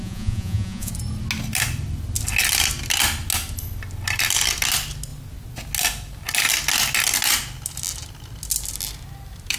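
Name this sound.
toy handling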